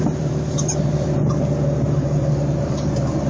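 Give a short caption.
Vehicle engine running steadily at road speed with tyre and wind noise, heard from inside the cab.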